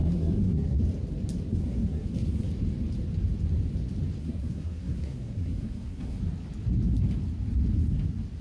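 Thunder rumbling low and slowly dying away, with a fresh swell of rumble about six and a half seconds in. Faint scattered raindrop ticks sound over it.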